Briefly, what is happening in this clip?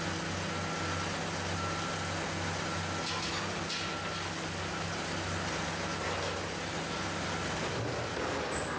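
Diesel engines of heavy construction machinery running steadily, with a steady low hum.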